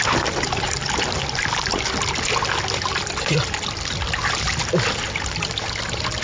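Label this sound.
trickling water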